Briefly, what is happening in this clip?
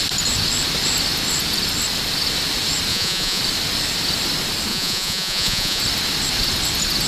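A steady chorus of insects in the weeds.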